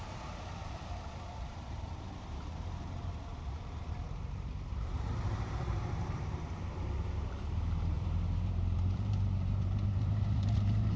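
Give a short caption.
Engines of WWII German military vehicles driving past on a dirt track, with a Kettenkrad half-track motorcycle passing close.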